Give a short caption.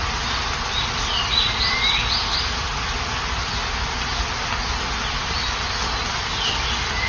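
Steady hiss of countryside rain.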